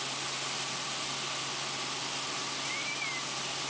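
Helicopter engine and rotor noise heard from inside the cabin in flight: a loud, steady drone with a constant low hum.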